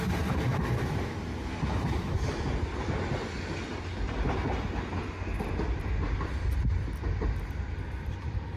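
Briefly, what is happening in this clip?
JR East E127-series electric train pulling out of the platform.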